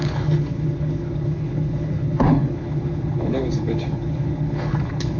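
A single sharp pop about two seconds in: hydrogen given off by zinc in hydrochloric acid igniting at a lit match held to the flask's mouth, the pop test for hydrogen. A low steady room hum runs underneath.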